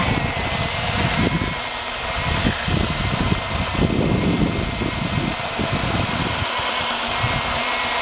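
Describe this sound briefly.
Small battery-powered electric chainsaw running steadily with its motor's whine as the chain cuts through a log.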